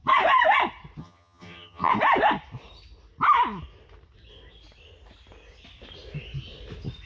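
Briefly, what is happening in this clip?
A dog barking at goats in short loud bouts.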